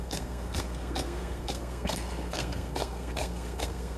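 Sharp scissors snipping through thick wool upholstery fabric, trimming it close, in a steady run of crisp snips about two to three a second.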